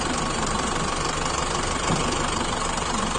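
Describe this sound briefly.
Mahindra Arjun 605 4×4 tractor's diesel engine running with a knocking clatter as it pulls a trailer loaded with sand through loose sand.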